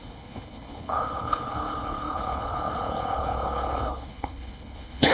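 The ThirdReality smart watering kit's small water pump, switched on from Home Assistant, runs with a faint steady hum for about three seconds, its set water duration, then cuts off. A small click follows just after it stops.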